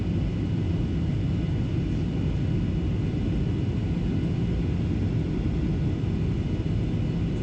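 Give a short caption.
Cabin noise of a Boeing 737-800 on its descent to land, heard from a window seat over the wing: a loud, steady low rumble of airflow and its CFM56-7B turbofan engines, with faint steady high tones above it.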